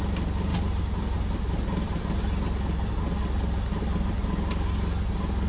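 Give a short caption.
Cessna 172's piston engine and propeller running steadily at low power on the ground, a low, even drone heard inside the cabin.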